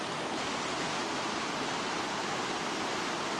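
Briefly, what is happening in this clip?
Loud, steady rush of river water pouring over a concrete weir and churning into white water below it.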